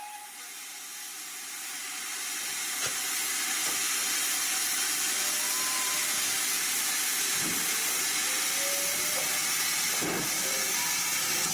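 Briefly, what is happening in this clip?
GWR Manor class 4-6-0 steam locomotive No. 7828 departing with its train.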